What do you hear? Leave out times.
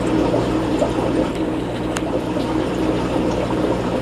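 Aquarium filter running: a steady wash of moving water over a low pump hum, with a few faint clicks.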